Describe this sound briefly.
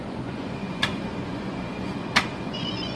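CTC Analytics HTS PAL autosampler starting up.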